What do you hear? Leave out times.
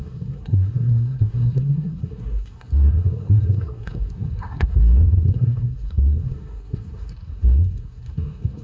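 Muffled, irregular low rumbling and sloshing of water moving around an underwater camera as the snorkeler swims over the seabed, with a few faint clicks.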